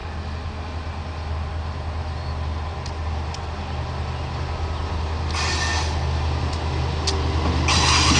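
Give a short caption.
Diesel freight locomotives led by a GE C40-8W draw nearer. Their engines are a low steady drone that grows steadily louder.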